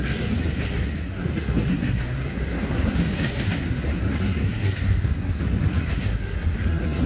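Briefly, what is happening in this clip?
Freight train cars rolling past close by: a steady heavy rumble with the regular clickety-clack of wheels over rail joints.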